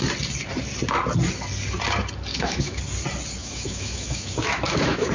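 Light, scattered clicks and scuffles of a small terrier pawing and nosing at a Hexbug toy on a rug, with a sharper cluster of clicks near the end.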